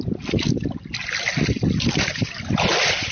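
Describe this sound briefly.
Sea water sloshing and slapping against a small boat's hull in irregular knocks.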